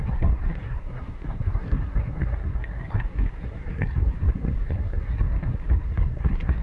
Vyžuonos, Lithuania, flooded river underwater
it is interesting to visit the same sound places in different seasons. underwater of flooded river in springtime
12 March 2019, 14:30